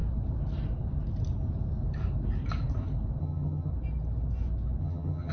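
Steady low room hum with faint scattered clicks and light taps from a Shetland sheepdog's claws on the floor and its nose among leather and wood scent articles as it searches for the scented one.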